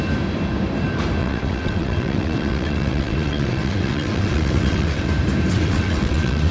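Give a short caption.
Freight train of tank cars rolling past: a steady low rumble of wheels on rail, with a thin steady high tone over it.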